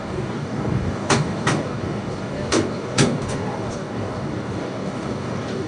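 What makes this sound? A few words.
clicks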